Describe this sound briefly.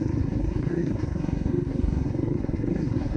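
Four-stroke single-cylinder engine of a KTM EXC-F enduro dirt bike, loud and up close, revving up and down constantly as the throttle is opened and closed while riding.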